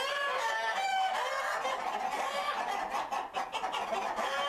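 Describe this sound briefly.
A large flock of New Hampshire chickens clucking and calling all at once in a dense, continuous chorus, with a rooster crowing at times.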